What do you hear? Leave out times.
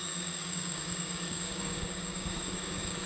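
Brushless motors and propellers of a multirotor drone in flight, heard up close from its frame: a steady buzz with a constant high whine.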